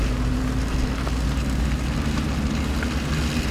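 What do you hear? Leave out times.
Engine of a recovery vehicle running at low revs as it tows a wrecked race car slowly along a dirt track: a steady low rumble.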